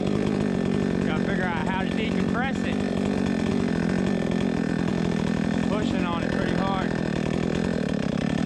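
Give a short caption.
Husqvarna 266XP two-stroke chainsaw running continuously at varying throttle.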